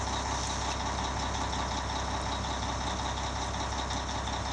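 Fire truck engine idling steadily, a continuous even drone with a thin steady whine on top.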